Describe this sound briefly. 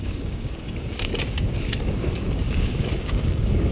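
Mountain bike riding along dirt singletrack, heard from the bike: a low rumble of tyres on the trail and wind buffeting the microphone, growing louder as speed picks up. Scattered sharp clicks and rattles come from the bike over the rough ground.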